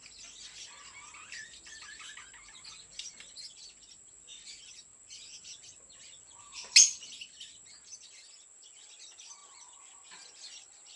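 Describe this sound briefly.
Yellow lovebirds calling: a few short, loud, high-pitched call bursts.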